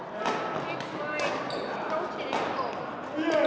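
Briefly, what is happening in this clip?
Badminton doubles rally: repeated sharp racket strikes on the shuttlecock and footfalls on the court mat, with short high shoe squeaks, echoing in a large hall. Voices can be heard in the background.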